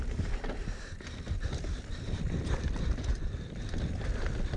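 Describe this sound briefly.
Mountain bike ridden fast down a rough, rooty trail: wind rushing over the camera microphone and tyres rumbling over dirt and roots, with many short clattering knocks as the bike is shaken.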